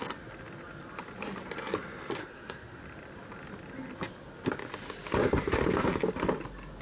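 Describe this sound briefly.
Clear plastic wrapping crinkling as a cardboard headset box is handled, with scattered clicks and taps.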